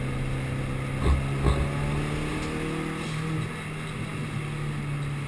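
Subaru Impreza WRX STI's turbocharged flat-four engine heard from inside the cabin, running steadily at track speed with its note shifting slightly, and two short thumps about one and one and a half seconds in.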